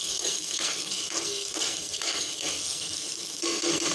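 Chopped onion and garlic sizzling as they are sautéed in a metal frying pan, stirred with a utensil that clicks and scrapes against the pan about twice a second.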